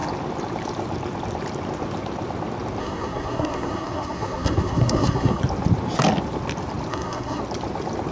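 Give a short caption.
Water lapping and trickling around a small styrofoam kayak, with a few sharp knocks.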